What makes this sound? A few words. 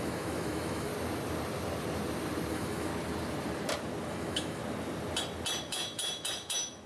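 hammer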